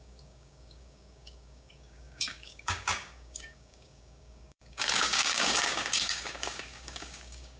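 A few sharp clicks of metal kitchen tongs against the pan, then a plastic bag of grated parmesan crinkling for about two and a half seconds as it is handled.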